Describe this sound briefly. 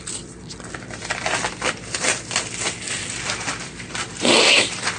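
Plastic shrink-wrap crinkling as it is pulled off a cardboard game board.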